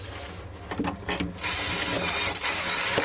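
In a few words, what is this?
cordless drill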